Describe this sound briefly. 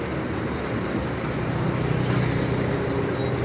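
Heavy diesel engines of loaded lorries and a bus running at low speed as they turn a hairpin bend, a steady drone that slowly fades.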